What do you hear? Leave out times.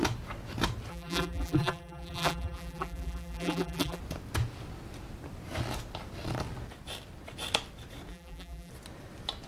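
Sloyd carving knife paring shavings from a green walnut ladle.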